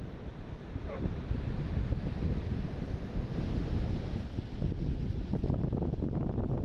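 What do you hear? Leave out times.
Strong wind buffeting the microphone, a loud, continuous low rumble, with surf breaking behind it.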